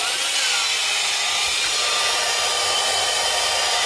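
1500-watt electric heat gun running on its low setting, a steady, even blowing hiss of its fan and hot air.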